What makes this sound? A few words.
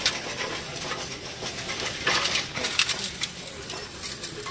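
coin counter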